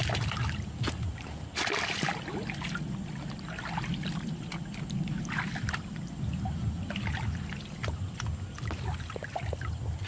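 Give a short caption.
A hoe chopping into wet mud and shallow water, with splashing and sloshing as the person wades. Irregular wet strikes are scattered throughout over a steady low rumble.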